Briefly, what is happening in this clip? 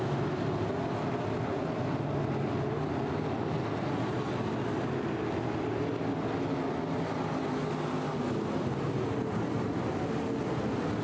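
A pack of IMCA Modified dirt-track race cars running at speed together, their V8 engines making a loud, steady, continuous drone.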